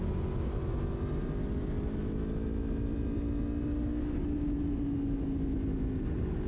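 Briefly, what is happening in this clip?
Aprilia RSV4 Factory's V4 engine running under way at a fairly steady pitch, with a low rush of wind underneath.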